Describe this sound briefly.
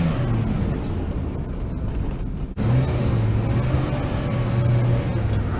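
1990 BMW E30 316i's M40B16 four-cylinder engine, heard from inside the cabin while driving. The revs climb and drop with the throttle.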